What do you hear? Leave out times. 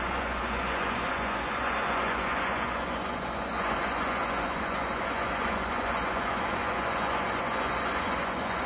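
Handheld gas torch flame hissing steadily while it burns carbon out of a chainsaw's spark arrestor screen and exhaust deflector.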